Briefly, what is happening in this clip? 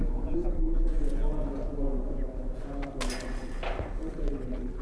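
Voices talking, with a handful of sharp thuds spaced through it: the impacts of medicine balls thrown overhead, hitting the floor or landing.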